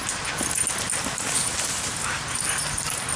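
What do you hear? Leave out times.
Siberian huskies playing: short whines from the dogs over the scuffle of paws and scattering sand, with many small sharp ticks throughout.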